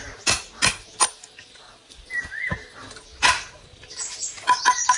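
Sharp knocks at uneven intervals: three in the first second or so, a loud one about three and a half seconds in, and three quick ones near the end. A faint high hiss runs underneath, with a short chirp about two and a half seconds in.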